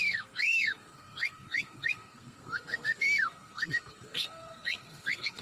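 A man imitating an animal call by mouth-whistling: two loud arching whistled notes, then a run of short, quick upward-sweeping chirps with another arching note in the middle.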